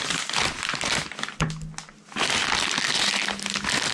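Plastic packaging crinkling and rustling as hands handle it, with a brief lull about two seconds in.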